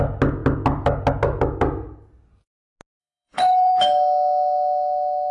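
A quick run of about eight sharp knocks, then a two-tone doorbell chime: a higher ding and a lower dong, both held ringing steadily.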